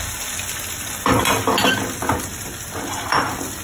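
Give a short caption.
Fried-rice ingredients sizzling steadily in a wok.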